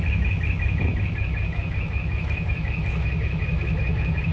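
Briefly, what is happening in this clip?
Large truck's diesel engine idling with a steady low rumble, and a steady high-pitched trilling whir running over it.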